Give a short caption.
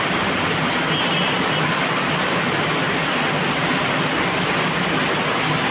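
Steady room noise: an even hiss with no distinct events, picked up by a clip-on microphone.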